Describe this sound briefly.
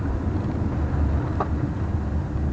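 Inside the cabin of a 2020 Toyota RAV4 driving on a dirt desert trail: a steady low rumble of engine and tyres.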